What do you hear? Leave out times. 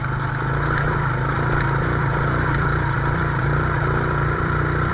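Motorcycle engine running as the bike is ridden along, a steady low hum under road noise.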